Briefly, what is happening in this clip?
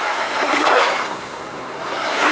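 Waves washing in and drawing back.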